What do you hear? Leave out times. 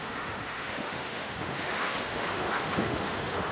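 Wind buffeting a handheld phone's microphone over the hiss and scrape of skis sliding on snow during a downhill run, swelling and dipping.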